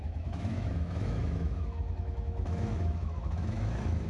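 Air-cooled single-cylinder dual-sport motorcycle engine running with a steady low rumble, warming up while residue smokes off the hot exhaust header.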